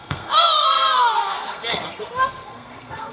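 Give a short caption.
Children's voices shouting and cheering.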